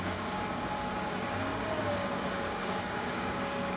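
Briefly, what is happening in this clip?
Komatsu PC210 crawler excavator's diesel engine and hydraulics running under load as it digs and lifts soil, the tone dipping and rising with the work. A few sharp knocks are heard along the way.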